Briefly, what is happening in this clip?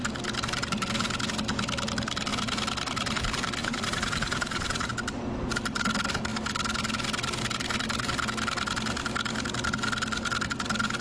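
Grizzly wood lathe running with a steady motor hum while a turning gouge cuts into a dry, punky spalted wood blank spinning at about 600 rpm.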